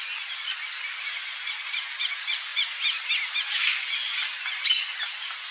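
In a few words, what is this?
insects and birds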